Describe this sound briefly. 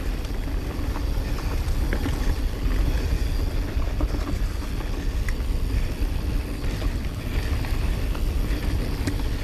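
Wind buffeting the microphone and the rumble of an Intense Recluse mountain bike's tyres rolling fast down a dirt singletrack, with scattered small knocks and rattles from bumps and roots.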